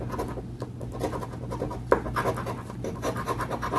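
A coin-like token scraping the coating off a 200X scratch-off lottery ticket in quick, faint, repeated strokes.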